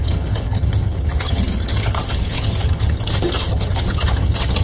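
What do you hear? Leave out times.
Small clear plastic zip bags crinkling and rustling in the hands in irregular bursts, as small plastic action-camera mounts are handled. A few light clicks come in between.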